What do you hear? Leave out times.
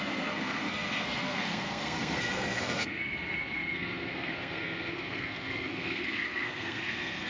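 Airbus A320-family jet airliners flying low overhead on final approach: a steady loud jet rush with a high turbofan whine that slowly slides in pitch. The sound changes abruptly a few times as one aircraft gives way to the next.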